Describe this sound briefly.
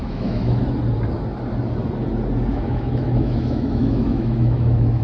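A car engine running close by at a road intersection.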